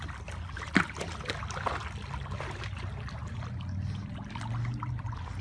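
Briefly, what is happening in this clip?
Pool water lapping and trickling as an English pointer paddles across a swimming pool.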